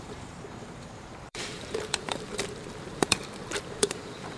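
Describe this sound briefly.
Steady hiss of a steaming wok of boiled peanuts as its lid is lifted.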